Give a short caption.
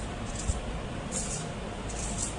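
Two small hobby micro servos whirring in short, high buzzes, about a dozen at irregular intervals, as the transmitter sticks drive them back and forth.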